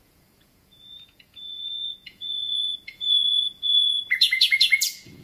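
Common nightingale singing. After a short pause come about four long, pure whistles on one pitch, each louder than the last. They are followed by a quick burst of about five loud, sharp notes that sweep downward, ending about a second before the close.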